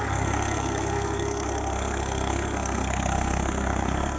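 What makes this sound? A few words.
tractor engine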